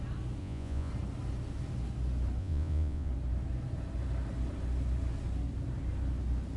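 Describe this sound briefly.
A car ferry's engine running with a steady low drone under a haze of water and wind noise.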